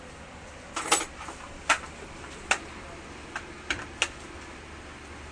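Hair straightener and comb being worked through the hair: a short clatter about half a second in, then scattered sharp clicks as the flat iron's plates snap shut and the comb taps against it.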